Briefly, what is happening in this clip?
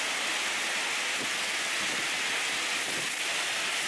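Heavy rain pouring down steadily.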